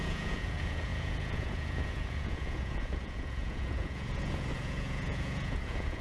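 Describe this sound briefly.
Ducati 900SS bevel's air-cooled 90-degree V-twin running under way, its pitch rising and falling several times with throttle and gear changes, over heavy wind rumble on the microphone. A steady high whine runs underneath.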